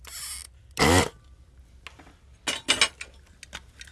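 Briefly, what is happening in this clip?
Small clicks and taps of hand tools and a circuit board being handled while a resistor is desoldered.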